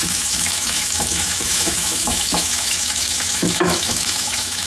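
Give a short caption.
Diced red onion sizzling in oil in a nonstick frying pan, with a few sharp spatula taps.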